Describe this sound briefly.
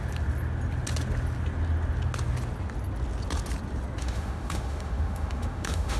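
Honour guards' boots striking wet granite paving in a slow ceremonial goose-step march.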